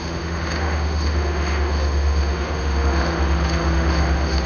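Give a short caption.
Crickets chirping in rapid, regular short pulses.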